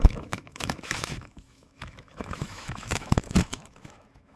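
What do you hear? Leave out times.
Thin plastic membrane sheets of a laptop keyboard being peeled apart and handled, giving irregular crinkling and tearing.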